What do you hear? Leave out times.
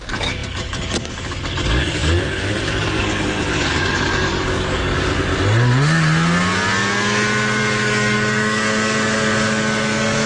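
Yamaha Enticer snowmobile's two-stroke engine running.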